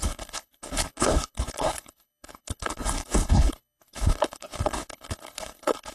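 Computer keyboard being typed on: a run of irregular key clicks with a few heavier thuds, stopping and starting in short bursts.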